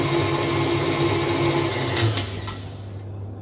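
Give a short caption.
Stand mixer motor running steadily as its flat beater whips thick chocolate ganache in a stainless steel bowl.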